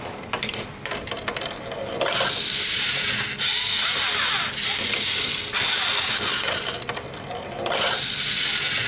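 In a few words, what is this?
robot arm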